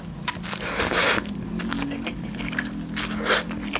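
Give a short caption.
Close-up eating sounds as a mouthful of instant noodles is taken in.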